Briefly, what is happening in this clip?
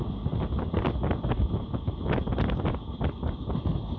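Moving train heard from on board: a steady rumble with irregular clattering knocks, and wind buffeting the microphone.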